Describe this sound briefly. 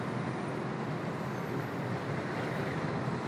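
Steady road traffic on a busy multi-lane avenue: cars, buses and motorcycles running and passing.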